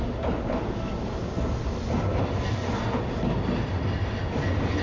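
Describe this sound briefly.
Seibu Laview limited express train running slowly along the station tracks, its wheels clacking over rail joints under a steady low rumble.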